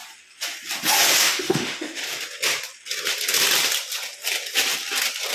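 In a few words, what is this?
baking paper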